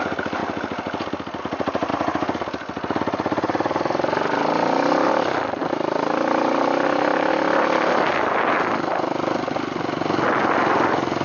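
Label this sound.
motorcycle engine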